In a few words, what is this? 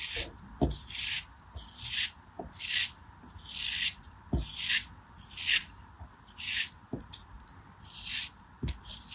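knife cutting sand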